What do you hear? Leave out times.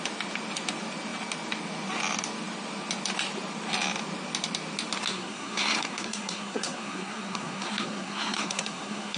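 Irregular light clicks and taps of hands working a hot glue gun and handling and pressing down a rhinestone mesh sheet, over a steady low hum.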